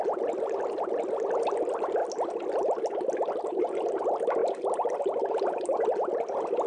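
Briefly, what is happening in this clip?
Aquarium water bubbling steadily, a dense stream of small irregular pops and gurgles.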